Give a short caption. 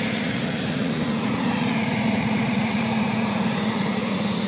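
Heavy diesel machinery running steadily: a deep, constant engine drone with a higher whine that rises and falls several times.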